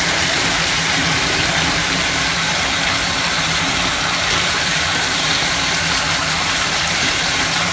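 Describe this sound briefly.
Bath tap running hard into a bathtub, the stream splashing steadily into foaming bubble-bath water.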